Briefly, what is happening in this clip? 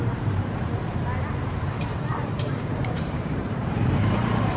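Street traffic: a vehicle's engine rumbles steadily as it passes close by, with scattered voices in the background.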